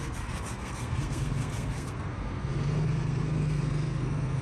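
Street traffic noise with a motor vehicle's engine humming steadily, louder for a second or two about three seconds in. During the first two seconds there are quick, evenly spaced scratching strokes, about five a second.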